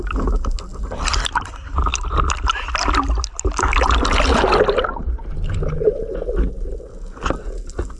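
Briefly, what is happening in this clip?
Water gurgling and sloshing around an underwater camera, in irregular swells over a constant low rumble, with frequent short knocks and clicks from the gear and water moving against the housing.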